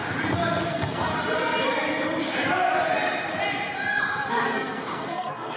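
Basketball bouncing on a hardwood gym court during play, with voices of players and spectators echoing in the large hall.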